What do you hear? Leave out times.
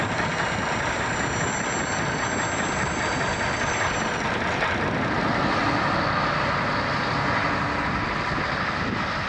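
Diesel engines of a Versatile tractor pulling a potato harvester and a potato truck running alongside, a steady mechanical drone.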